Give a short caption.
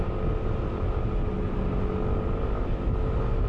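A Yamaha NMAX scooter's single-cylinder engine running steadily while riding at about 35 to 50 km/h, its note wavering slightly, under heavy wind rumble on the microphone.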